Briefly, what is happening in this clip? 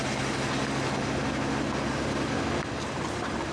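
Car engine running with tyre and road noise while driving.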